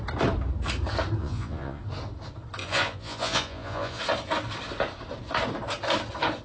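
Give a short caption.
Handling noise.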